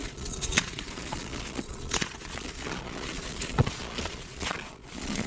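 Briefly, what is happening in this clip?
Hands crushing and rubbing blocks of pressed coloured gym chalk, a steady run of crunching and crumbling crackles with many small sharp cracks.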